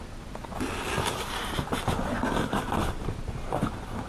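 A knife slitting the packing tape on a cardboard shipping box, then the cardboard flaps being pulled open: scraping and rustling with a few sharp taps.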